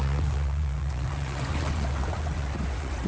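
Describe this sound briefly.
Small waves lapping and washing on a sandy shore, with wind on the microphone and a steady low hum underneath.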